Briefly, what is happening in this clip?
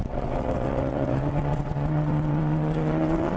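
1978 Ford Capri's modified 2.0-litre Pinto four-cylinder engine driven hard, heard from inside the cabin, beginning a moment in after a brief silence. The revs climb and drop several times as the driver works through the gears.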